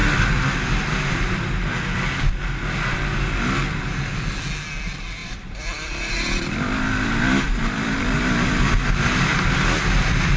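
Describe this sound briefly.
Dirt bike engine running hard on a trail ride, revving up and down with the throttle throughout.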